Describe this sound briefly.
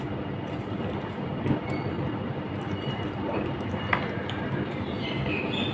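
Eating sounds: fingers mixing rice on a steel plate and chewing, with a couple of light clinks against the plate, over a steady background hiss.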